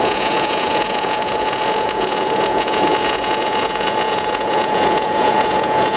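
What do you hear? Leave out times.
MIG/MAG welding arc from a 500-amp semiautomatic welder run at high voltage: a steady hiss as the bead is laid.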